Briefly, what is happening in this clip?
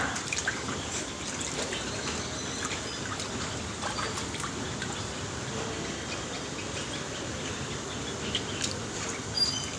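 Water trickling on a wet tiled floor.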